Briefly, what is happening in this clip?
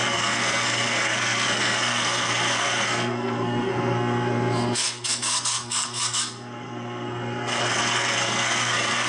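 Wood lathe running with a steady hum while a spinning wood pepper mill blank is worked, giving four long stretches of rasping tool-on-wood noise. Between them come three brief clusters of rapid sharp clicks.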